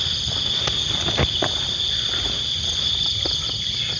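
Crickets calling in a steady, high-pitched chorus, with a few faint clicks over it.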